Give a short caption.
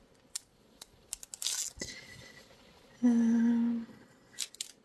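Metal tweezers clicking and tapping as self-adhesive rhinestones are picked off their backing sheet and pressed onto a paper journal page.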